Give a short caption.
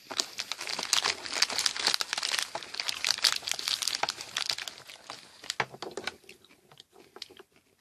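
Close-up crunching and chewing of a Peanut Butter M&M's egg, its hard candy shell cracking between the teeth, in two long spells with a quiet stretch between them.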